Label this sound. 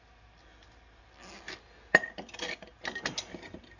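metal hardware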